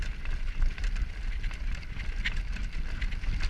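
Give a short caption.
Road bike juddering over rough cobblestones (pavé): a steady low rumble with a dense, continuous clatter of small rattles from the bike.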